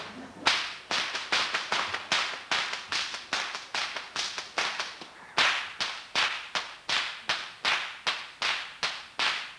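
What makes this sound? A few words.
whip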